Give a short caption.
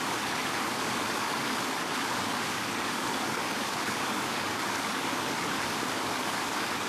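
Shallow, rocky mountain stream running over stones: a steady, even rush of water.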